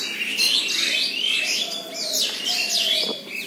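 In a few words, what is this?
bird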